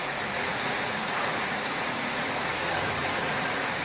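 Boneless chicken cubes in a wet yogurt-and-spice marinade sizzling steadily in oil in a frying pan.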